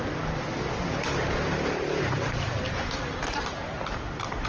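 City street ambience: a steady hum of traffic and people, swelling a little about two seconds in, with scattered sharp clicks and knocks.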